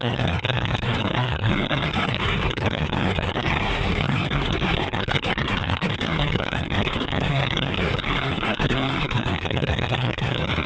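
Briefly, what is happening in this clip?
Ducati 888's 90-degree V-twin engine running loud under heavy wind noise on the onboard microphone.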